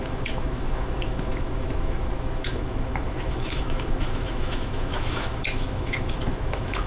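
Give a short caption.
A young child chewing and biting crisp raw vegetables (cucumber slices and lettuce), with irregular small crunches and wet mouth clicks.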